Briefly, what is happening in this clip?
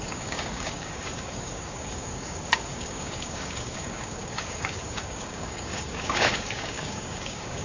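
A steady, high-pitched insect trill over an even background hiss, with scattered knocks and taps.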